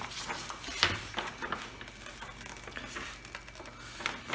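Cover paper on a diamond painting canvas rustling as it is lifted and handled, in scattered small rustles and clicks, with one louder rustle about half a second in.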